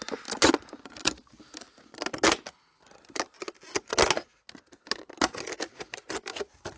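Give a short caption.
Stanley knife cutting a hole in a thin plastic drink bottle: irregular crackling, scratching and snapping of the plastic as the blade works through it, in uneven spurts with short pauses.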